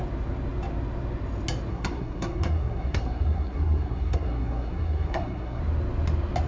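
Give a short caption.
Popcorn kernels popping in a covered pot with a glass lid.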